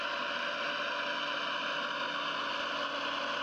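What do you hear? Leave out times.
Radio-controlled model Liebherr R 970 SME excavator's hydraulic drive running steadily, a continuous mechanical hum made of several fixed tones.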